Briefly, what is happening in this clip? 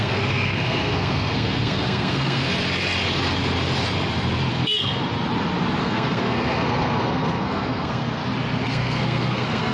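Steady roadside traffic noise, with vehicle engines running.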